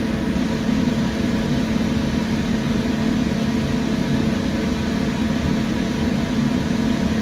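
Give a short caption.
Steady electric fan hum with a constant low drone and an even hiss, unchanging throughout.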